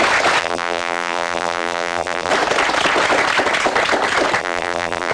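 Studio audience applauding: many hands clapping together at once, loud and steady.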